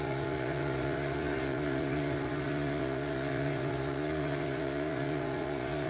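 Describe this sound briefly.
Motorboat engine running at a steady speed under way, a constant drone whose pitch does not change.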